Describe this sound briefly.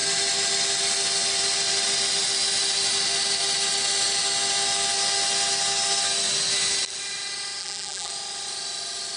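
CNC router spindle running and cutting a rabbet in MDF, with the shop vacuum of the hold-down fixture running too: a steady whine over a loud hiss.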